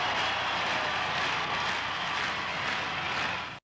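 A steady rushing noise, like wind or static, with no tone or beat, that cuts off suddenly near the end.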